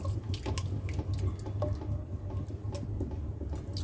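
Silicone spatula stirring a thick, wet masala and yogurt mixture in a stainless steel pot: irregular soft wet squelches and light clicks, over a steady low hum.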